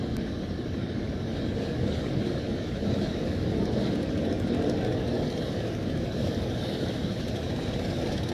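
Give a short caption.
A crowd of motorcycles idling together, a steady low rumble with occasional revs.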